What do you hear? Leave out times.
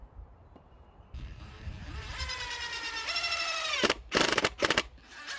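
DeWalt cordless impact driver driving long screws into cedar: several long runs that wind down in pitch as each stops.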